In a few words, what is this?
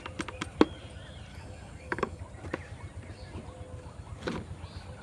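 clicks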